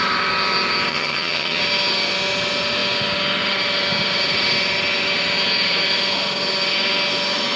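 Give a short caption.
Radio-controlled scale model helicopter hovering low, its small engine and rotor running at a steady, unchanging pitch.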